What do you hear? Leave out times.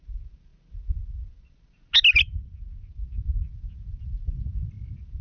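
Sooty-headed bulbul calling.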